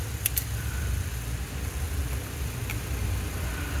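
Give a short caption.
A few faint snips of small scissors cutting a thin paper strip into a pointed flag end, short clicks spaced apart over near silence.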